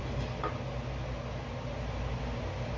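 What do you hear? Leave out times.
Steady low background hum with light handling of cutting tools on a table.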